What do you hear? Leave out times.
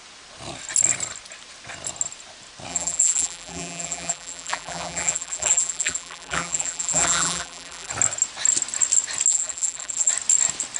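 Cocker spaniel play-growling in repeated irregular bursts while tugging on a rope pull toy.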